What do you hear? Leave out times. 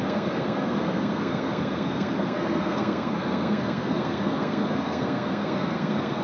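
Airliner cabin noise in flight: a steady, even drone of engines and rushing air, with a faint high whine.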